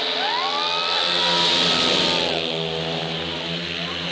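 Speedway bikes' 500 cc single-cylinder methanol engines racing past in a pack. Several engines rev up together with rising pitch as the riders accelerate, louder around two seconds in, then receding.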